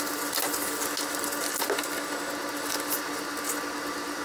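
Soft rubbing and a few light taps and rustles from a paper towel wiping a stainless gas stovetop and a book being handled, over a faint steady hum. The taps cluster in the first two seconds.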